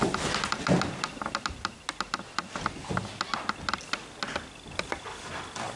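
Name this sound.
tapping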